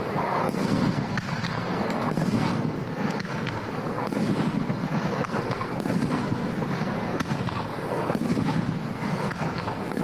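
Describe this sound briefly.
Aerial fireworks shells bursting one after another.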